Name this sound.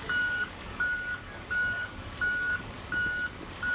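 backup alarm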